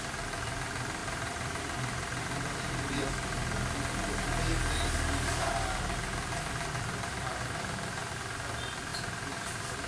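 A steady low mechanical hum, like an engine idling, growing a little louder about halfway through and then easing, under a faint hiss.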